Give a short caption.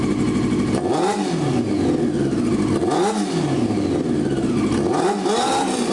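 A 2001 Yamaha R6's carbureted inline-four engine idles, blipped with the throttle about a dozen times. Each blip is a quick rev that rises and falls back to idle. The engine is running on freshly cleaned carburetors.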